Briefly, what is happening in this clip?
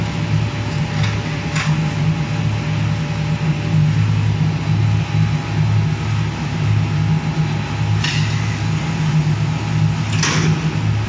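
Five-layer co-extrusion stretch-film cast line running on its trial run: a steady machine hum from its motors and rollers, with a few steady tones over it. Several sharp clicks stand out.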